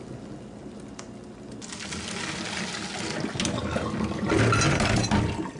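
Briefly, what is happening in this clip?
Pot of boiling water and eggs drained into a plastic colander in a sink.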